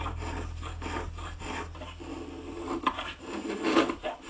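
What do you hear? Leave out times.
Small brass spokeshave shaving a wooden spatula handle: a series of short, irregular rasping strokes as the blade peels off curls of wood.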